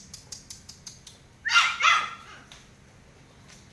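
Belgian Malinois puppy barking, two quick barks about two seconds in, over faint repeated clicks.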